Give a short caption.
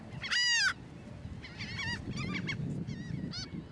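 Laughing gulls calling in a nesting colony.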